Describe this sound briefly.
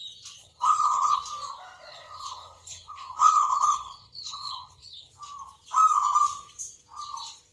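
Caged zebra dove (a local Javanese perkutut) singing.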